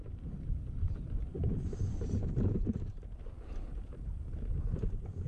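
Wind buffeting the microphone of a camera on a moving mountain bike, with tyres rolling on a dirt trail and the bike rattling in short knocks over bumps.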